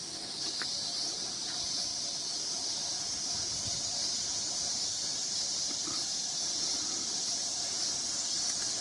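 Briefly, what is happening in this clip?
A steady, high-pitched chorus of insects buzzing in the garden.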